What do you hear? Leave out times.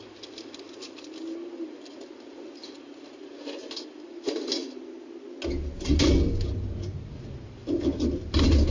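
Furniture being loaded into an SUV's cargo area through the open rear hatch. Light knocks and clicks come first.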